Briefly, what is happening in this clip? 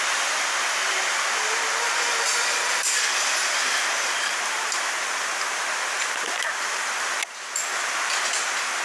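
A zip line trolley running out along the steel cable.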